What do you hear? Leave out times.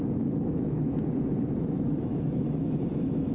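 Steady cabin noise inside an Airbus A319 in descent: a low, even roar of airflow and jet engines, unchanging throughout.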